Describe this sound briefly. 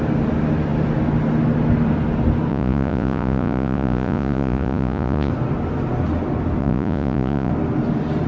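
Steady running noise of a Disney Skyliner gondola cabin travelling along its cable, heard from inside the cabin.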